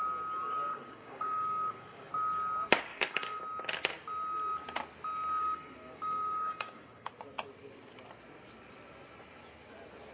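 A vehicle's reversing alarm sounds seven steady, evenly spaced beeps, about one a second, then stops. Several sharp knocks come in among the later beeps.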